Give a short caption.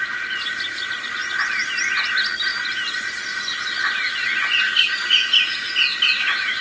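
Daytime birdsong ambience, many small birds chirping and warbling over a steady high background hum, played from the model locomotive's ESU LokSound Micro DCC sound decoder as its F10 function. It comes through a tiny speaker, with almost no low end.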